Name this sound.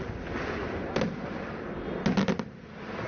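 fireworks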